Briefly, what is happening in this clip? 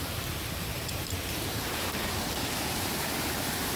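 Steady rushing background noise, with scattered light knocks and rustle of a camera being carried through forest undergrowth.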